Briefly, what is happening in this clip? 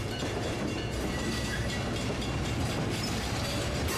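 Diesel locomotive air horn sounding a chord of several notes in the grade-crossing pattern.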